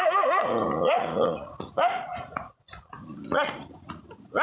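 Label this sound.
dog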